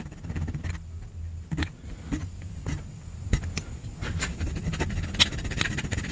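Small hand file scraping the edge of a freshly drilled grease-fitting hole in a snowmobile spindle: faint, irregular strokes of metal on metal with sharp little clicks, scratchier in the second half.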